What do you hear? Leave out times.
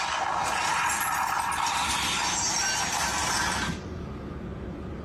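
Robosen walking robot toy's servo motors whirring, with rapid clicking and clattering of its plastic joints and feet as it steps forward.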